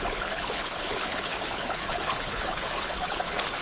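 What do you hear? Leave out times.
Creek water running and trickling, a steady rushing noise.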